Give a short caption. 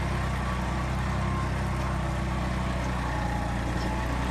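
John Deere 5310 tractor's three-cylinder diesel engine running steadily under load as it pulls a reversible mould-board plough through wet soil.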